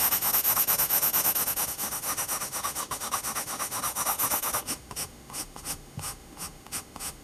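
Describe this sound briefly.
Soft 7B graphite pencil (Prismacolor Turquoise) scratching on sketchbook paper.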